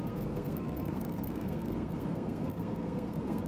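Jet airliner cabin noise during the landing roll on the runway: a loud, steady rumble of engines and wheels, with a faint steady hum running through it.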